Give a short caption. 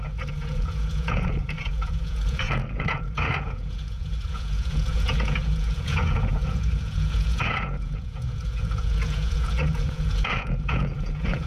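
A fishing boat's engine running under a steady hiss and splash of water from its deck sprayers, with irregular thumps and slaps as hooked tuna are swung aboard and land on the deck.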